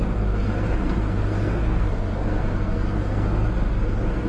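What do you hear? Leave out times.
CAT loader's diesel engine running, heard from inside its cab as the machine drives.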